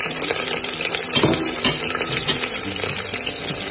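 Garlic-ginger paste, green chilli and whole spices sizzling in hot oil in an aluminium pressure cooker. The sizzle is a steady hiss, with a few sharp crackles and pops about one and a half seconds in.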